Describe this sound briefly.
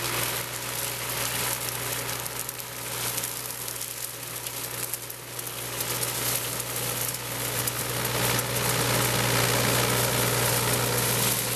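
Hydraulic flail mower (Raptor EX-30, 20-blade rotor) on a Yanmar ViO35 mini excavator, cutting and mulching tall grass and weeds: a dense hiss of the spinning flail shaft through the vegetation over the excavator's diesel engine running at a steady pitch.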